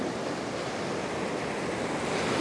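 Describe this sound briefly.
Ocean swell washing and foaming against a rock shelf.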